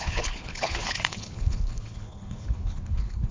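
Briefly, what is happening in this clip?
Hooked largemouth bass thrashing and splashing at the pond surface while it is played toward the bank, in two bouts.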